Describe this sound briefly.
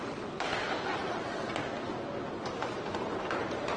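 Ice hockey play: irregular sharp clacks of sticks striking the puck and the puck hitting the boards, echoing in the arena over a steady hiss.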